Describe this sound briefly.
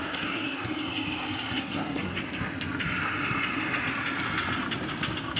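Bachmann 64XX pannier tank model with a Wheeltappers DCC sound decoder running past, its small speaker playing steam locomotive sound with hiss, amid many sharp clicks.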